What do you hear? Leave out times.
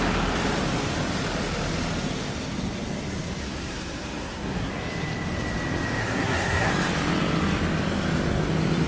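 Road traffic passing close by as a steady rushing noise.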